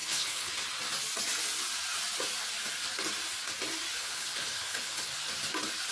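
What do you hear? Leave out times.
Chicken pieces frying in hot oil in a wok, stirred with a metal spatula.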